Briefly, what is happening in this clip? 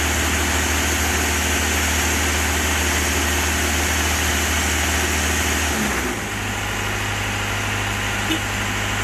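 Genie S-85 boom lift's engine running steadily while the boom is lowered.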